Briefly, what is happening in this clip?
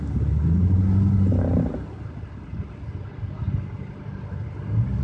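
Off-road 4x4 engine revved hard in about five separate bursts, each climbing and falling back, as it strains to free a Jeep Grand Cherokee stuck on its axle on rocks.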